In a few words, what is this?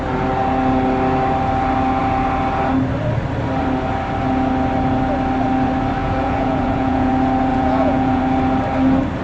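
machine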